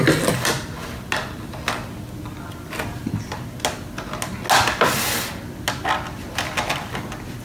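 Scissors snipping at plastic toy packaging, with the plastic being handled: scattered small clicks and snips, the loudest a sharp snap about halfway through followed by a brief rustle.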